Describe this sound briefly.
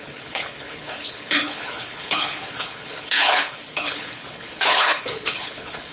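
Metal utensil stirring and scraping chunks of beef in a wok over a steady sizzle of frying.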